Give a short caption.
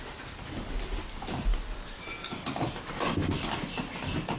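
Blue corrugated plastic hose being pushed onto a fitting and a hose clamp tightened on it with a hand tool: irregular clicks, knocks and rattles all the way through, with a few louder sharp knocks.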